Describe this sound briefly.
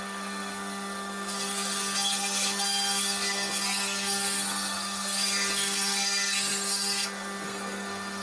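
Table saw running with a steady hum.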